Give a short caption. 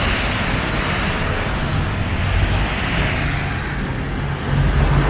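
City street traffic.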